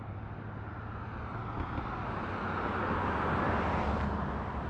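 Street traffic: a car passing by, its tyre and engine noise swelling to a peak about three and a half seconds in and then fading, over a steady low rumble of road noise.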